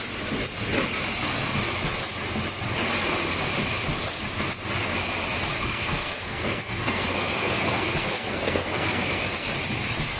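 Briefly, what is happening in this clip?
Yawei YW-L6S six-cavity full-electric PET blow moulding machine running in production, a steady mechanical noise with clicks and knocks from the moving mechanism.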